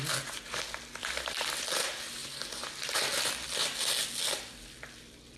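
Yellow paper padded bubble mailer crinkling and tearing as its tear strip is pulled open, in a run of irregular crackling rips, loudest about two and three and a half seconds in.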